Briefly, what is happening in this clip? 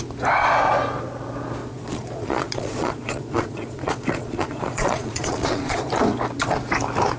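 Close-miked chewing and biting of raw yellowtail sashimi: many small, sharp wet mouth clicks.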